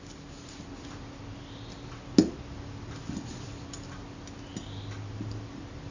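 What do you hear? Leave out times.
Small screwdriver tightening the tiny retainer-plate screws on a Synchro-Compur leaf shutter: faint, scattered metallic clicks and light scrapes.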